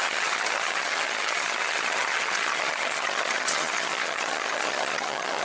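Large crowd of spectators applauding steadily, a dense even patter of clapping.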